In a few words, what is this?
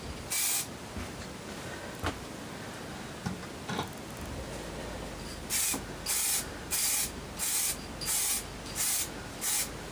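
spray can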